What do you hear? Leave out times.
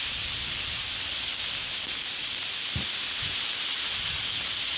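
Raw meat sizzling on hot stones: a steady hiss with a few faint pops and crackles.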